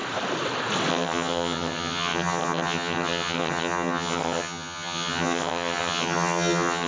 Beach Pokrovka, Obwód mikołajowski, Ukraina - Calm Black Sea - binaural
Black Sea, Pokrovka beach
I am sitting at the seashore, which is calm
Binaural recordins, Olympus LS-100 plus binaural microphones Roland CS-10EM
Suavas Lewy